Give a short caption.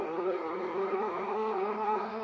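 Seibu 10000 series electric train running.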